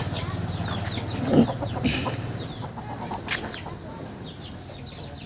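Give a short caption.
Aseel chickens clucking, over a steady low hum.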